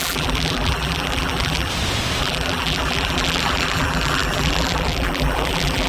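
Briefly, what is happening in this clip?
Steady rushing noise of a waterfall, with wind buffeting the microphone.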